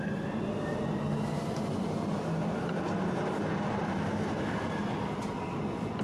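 Nuremberg U-Bahn DT3 metro train pulling out of a station into the tunnel, heard from inside: a steady rolling noise with a humming tone from the drive. About six seconds in, a louder tone steps up in pitch and holds.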